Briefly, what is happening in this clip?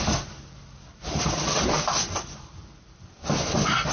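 A dog and a rooster scuffling on a leather sofa.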